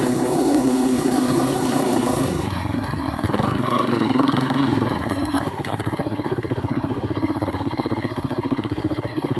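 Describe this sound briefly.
Small motorcycle engine running under way.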